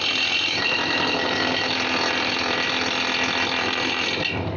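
Homemade electric forage chopper running, its grass-trimmer blade chopping fodder with a loud, dense mechanical rattle. The rattle stops about four and a half seconds in, leaving a lower hum.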